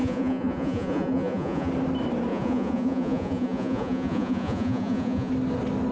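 Two trains running side by side at close quarters: the steady, loud running noise of wheels on rail, with a constant hum from the electric locomotive passing alongside.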